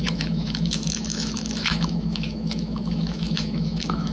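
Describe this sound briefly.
Plastic cling wrap crinkling and giving sharp little clicks as fingertips pick at it and try to peel it off the glue-coated diamond-painting canvas; it is stuck to the glue and hard to get off. A low steady hum runs underneath.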